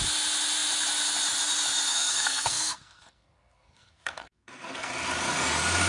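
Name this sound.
cordless drill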